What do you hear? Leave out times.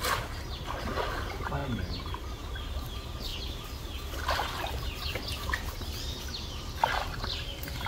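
Birds chirping over and over in short, downward-sliding calls, with a few sharp splashes of water from people working by hand in shallow muddy pond water.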